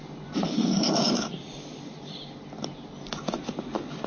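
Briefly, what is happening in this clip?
Dry, bleached snapper jaw bones being handled and fitted together.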